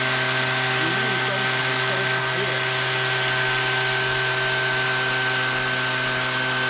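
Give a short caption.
Small engine of a portable tea-plucking machine running steadily at constant speed as it shears along a row of tea bushes, giving an even buzzing hum.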